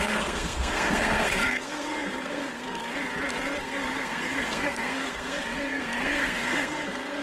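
A motor's steady hum whose pitch wavers slightly up and down over and over, stepping down in loudness about one and a half seconds in.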